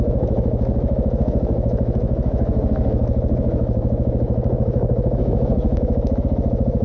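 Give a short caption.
KTM 690 Enduro R's single-cylinder four-stroke engine, fitted with a Wings exhaust, running under way at a fairly steady pace.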